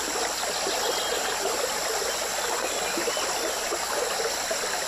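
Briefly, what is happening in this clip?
Jungle river stream running and bubbling, steady and unbroken, with a steady high hiss over it.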